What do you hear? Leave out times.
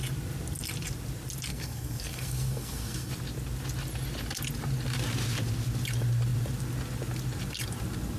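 Close-up mouth sounds of a person eating chow mein noodles: chewing with many short, sharp clicks and smacks, over a steady low hum.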